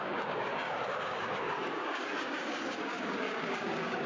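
USAF Thunderbirds F-16 fighter jet's engine noise, loud and steady, rushing across a wide range, with a light crackle from about two seconds in, as the jet flies its minimum-radius turn.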